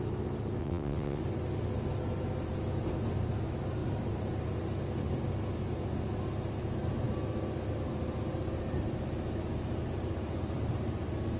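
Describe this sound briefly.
JR Shikoku 1000 series diesel railcar running.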